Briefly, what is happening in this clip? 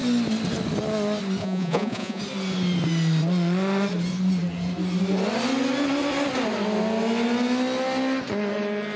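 Formula BMW single-seater's 140-hp motorcycle-derived four-cylinder engine revving hard, its pitch climbing and falling again and again as the car accelerates and brakes through tight corners.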